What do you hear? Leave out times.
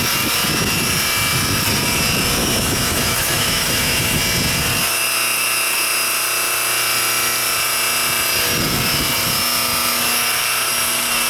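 Electric motor and propeller of a model Super Cub airplane running flat out with a steady high-pitched whine. The propeller blast buffets the microphone with a low rumble that comes and goes in long stretches.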